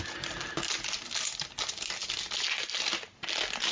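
Topps Cricket Attax trading-card pack wrapper crinkling and being torn open by hand, a dense run of crackles with a short pause a little past three seconds in.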